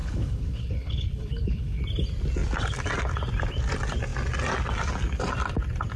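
Footsteps crunching on gravel, irregular and scattered, over a steady low rumble.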